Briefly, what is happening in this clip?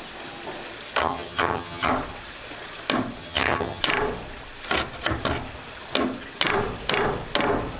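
A hammer nails into a wooden door-frame post.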